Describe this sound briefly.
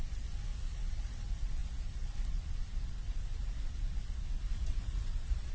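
Steady sizzling hiss from a pan of green peas frying in oil.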